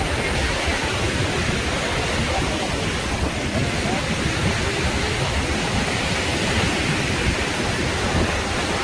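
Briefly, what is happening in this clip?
Busy beach ambience: a steady rush of small waves and wind with the indistinct voices of many people chatting around.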